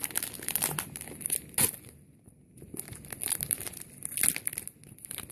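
Foil trading-card packet crinkling and tearing as it is pulled open by hand, in irregular crackles with a short pause about two seconds in.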